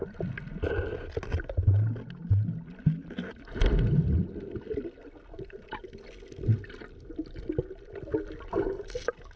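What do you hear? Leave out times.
Muffled water movement heard with the camera under the water, with scattered clicks and knocks and low rumbling from a hand moving through seagrass.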